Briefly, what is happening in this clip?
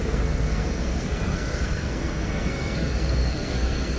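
Steady city street noise: a low rumble of passing traffic.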